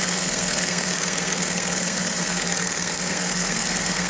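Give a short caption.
Industrial embroidery sewing machine (golabatooni machine) running at a steady fast rate as it satin-stitches.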